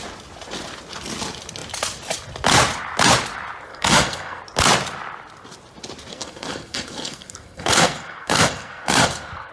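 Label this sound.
shotgun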